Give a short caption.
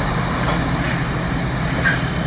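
Emergency vehicles on a call: a diesel engine idles, and an ambulance drives past with a swell of engine and tyre noise.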